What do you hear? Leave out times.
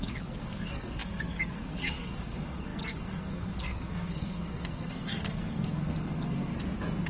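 Budgerigars giving short, sharp chirps and clicks, a scattered handful.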